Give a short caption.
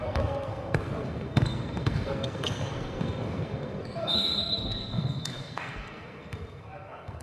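A basketball bouncing on a hardwood gym floor, with scattered thumps of play and players' voices in a large gym.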